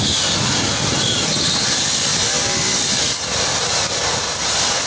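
Wind blowing over the microphone, an uneven rumbling noise.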